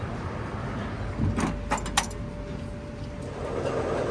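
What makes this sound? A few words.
vending machine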